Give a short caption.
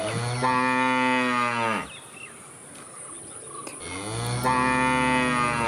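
Cows mooing.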